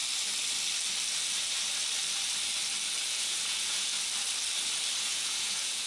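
Steady, even hiss with no distinct strokes or clicks.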